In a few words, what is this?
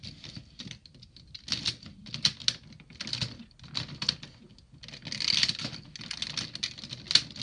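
plastic toy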